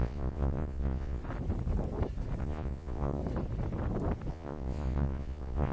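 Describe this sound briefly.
Wind buffeting the microphone of a camera carried by a running person: a steady low rush that rises and falls throughout.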